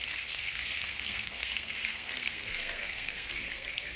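A group applauding, a steady patter of many hands clapping, with a few voices in it.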